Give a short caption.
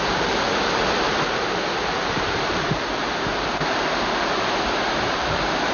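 Floodwater rushing over a submerged road and through whitewater rapids, a loud, steady rush of water.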